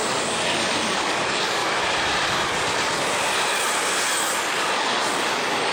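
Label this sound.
freight train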